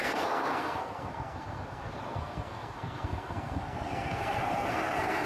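Wind rushing over the microphone, swelling at the start, easing off in the middle and building again near the end.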